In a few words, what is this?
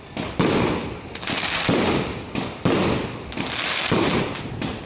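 fireworks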